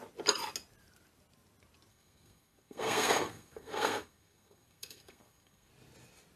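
Metal lathe headstock parts and hand tools handled on a workbench. About half a second in there is a short metallic clatter, and a little past halfway come two louder half-second scraping, sliding noises as the cast headstock is shifted on the bench. A few light clicks follow.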